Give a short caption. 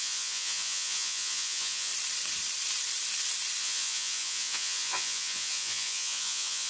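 Chicken drumsticks sizzling on a ridged cast-iron grill pan, freshly brushed with oil: a steady hiss with scattered small pops and crackles.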